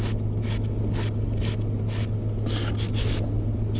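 A flint flake scraping along a fresh green plant stalk on a wooden board, in short rasping strokes about two a second, over a steady low hum.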